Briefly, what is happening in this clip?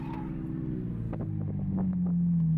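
Nissan 350Z's 3.5-litre V6 engine heard from inside the cabin on a drift run.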